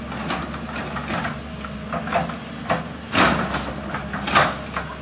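JCB tracked excavator's diesel engine running steadily while its bucket digs into the roadside bank, giving a run of knocks and scrapes against the soil. The two loudest clunks come about halfway through and about a second later.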